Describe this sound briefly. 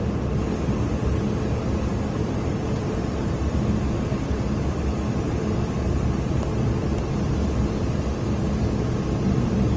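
Cabin noise inside an Embraer E190-E2 on the ground: its Pratt & Whitney PW1900G geared turbofans running at low power with a steady rushing hum.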